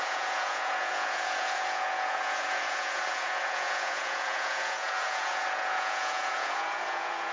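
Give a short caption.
Yamaha two-stroke outboard motor running at speed under way, with water and wind noise from the hull and wake; its pitch dips and recovers several times, and the owner feels the engine is acting up again.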